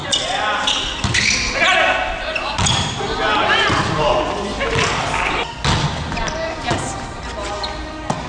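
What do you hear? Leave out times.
Indoor volleyball play on a hardwood gym floor: sharp slaps of hands and arms hitting the volleyball and the ball bouncing on the floor, echoing in the large hall, while players call out and talk throughout.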